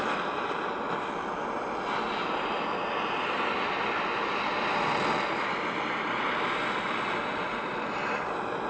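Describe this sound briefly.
Handheld butane torch hissing steadily as it heats the engine casing around the crankshaft bearing to free a press-fit part.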